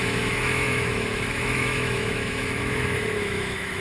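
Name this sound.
outboard motor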